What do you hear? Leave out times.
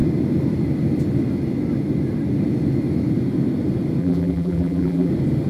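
Steady, loud drone inside the cabin of a passenger airplane in flight: engine and airflow noise with a deep rumble, not changing.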